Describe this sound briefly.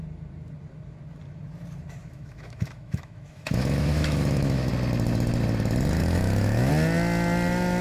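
Small two-stroke engine of a Maruyama BIG-U KC2300B brush cutter, test-run.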